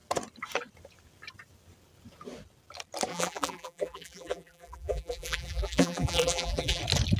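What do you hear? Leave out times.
A cylindrical mesh fish trap being handled and emptied: water drips and splashes from it while its hoops and netting clatter in irregular clicks and knocks.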